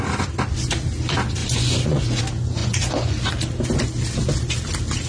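A stack of trading cards in rigid plastic top loaders being shuffled in gloved hands: a string of faint, light plastic clicks and sliding, over a low steady hum.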